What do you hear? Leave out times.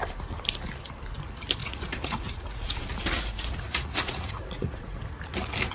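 Long-haired chihuahua eating the last few pieces of kibble from a bowl: irregular crunching and small clicks of teeth and kibble against the bowl.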